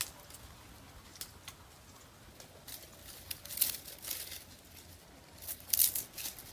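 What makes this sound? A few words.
twigs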